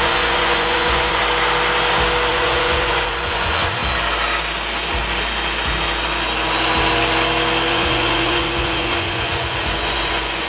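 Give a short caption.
Homemade table saw, an old Soviet-made angle grinder with a 150 mm blade mounted under the table, running steadily and cutting through OSB board. The motor's whine shifts in pitch several times as the blade takes and loses load.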